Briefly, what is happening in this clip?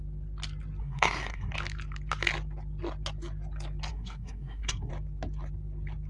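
A person chewing and crunching a mouthful of food close to the microphone.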